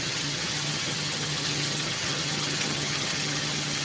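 Heavy rain coming down hard: a steady hiss of downpour, with a couple of sharp drop ticks.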